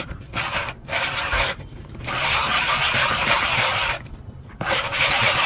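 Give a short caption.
Thanakha bark being ground against a wet stone slab: a gritty, wet rubbing scrape.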